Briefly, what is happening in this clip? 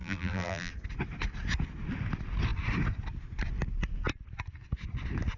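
Plastic sled sliding fast downhill over snow: a loud scraping rush broken by many sharp knocks and bumps.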